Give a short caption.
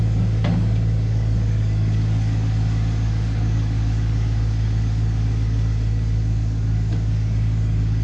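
New Holland Workmaster 25S compact tractor's three-cylinder diesel engine running at a steady speed as it works its front loader, with a few faint knocks.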